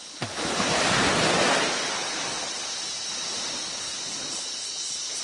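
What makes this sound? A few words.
ocean waves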